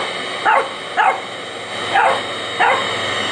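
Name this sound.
vacuum cleaner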